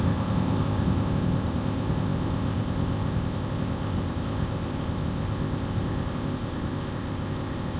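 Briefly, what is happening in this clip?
Single-engine light aircraft's piston engine and propeller running steadily during takeoff and the climb-out, heard from inside the cockpit: an even drone.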